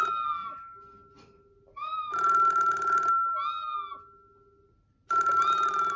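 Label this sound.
telephone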